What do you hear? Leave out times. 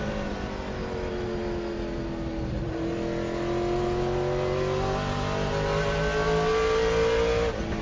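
Race car engine revving hard up through the gears.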